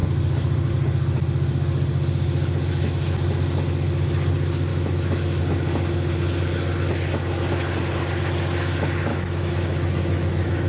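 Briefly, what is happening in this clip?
V/Line A class diesel-electric locomotive running: a loud, steady, deep engine drone.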